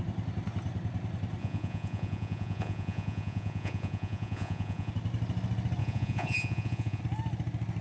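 Small underbone motorcycle's four-stroke single-cylinder engine idling with a steady, even chug, growing a little louder around five to six seconds in as it is ridden off.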